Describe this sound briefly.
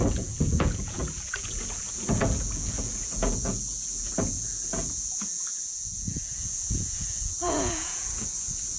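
Mesh crab pot hauled out of the creek and lifted aboard a small aluminium boat: splashing and water pouring off the netting.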